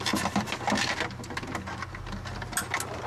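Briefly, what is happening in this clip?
Ethernet cables being plugged back into a network switch.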